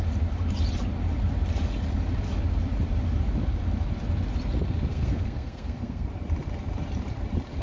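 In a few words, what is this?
ship engine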